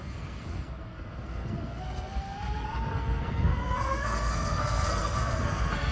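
Twin 2200 kV brushless motors of a twin-motor mono RC speed boat whining at full throttle on 6S. The whine rises in pitch and grows louder as the boat closes in, peaking as it passes close by about four to five seconds in, over gusty wind noise on the microphone.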